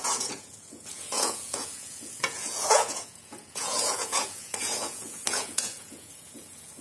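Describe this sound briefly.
A metal spoon stirring and scraping a thick grated-coconut burfi mixture around a metal kadai over the heat, with a soft sizzle underneath.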